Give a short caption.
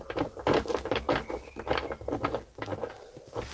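Hands unscrewing the captive nuts on a tractor cab's roof air-filter cover: an irregular run of small clicks, taps and scrapes of metal nuts and the plastic cover.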